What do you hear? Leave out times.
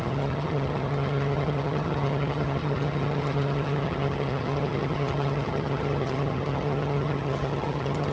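Kenworth W900L semi truck running at steady highway speed: a continuous low diesel engine drone mixed with road noise.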